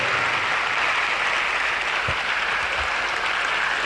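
A congregation applauding faintly, many people clapping steadily.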